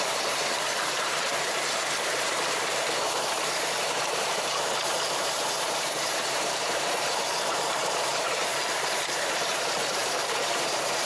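Tractor running steadily while pulling a ridge-forming, mulch-film-laying implement across the field: a loud, even mechanical noise with a low engine hum beneath it and no pauses.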